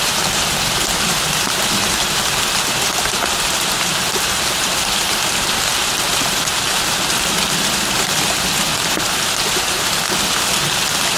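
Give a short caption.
Steady rain falling: an even hiss, with a few sharper single drops ticking on a surface now and then.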